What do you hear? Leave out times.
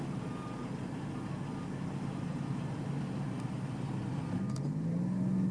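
A motor vehicle's engine running steadily with a low hum.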